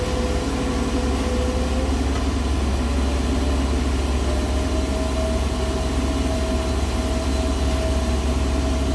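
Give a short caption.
A mobile crane's heavy engine running steadily with a fast low throb while it hoists a load.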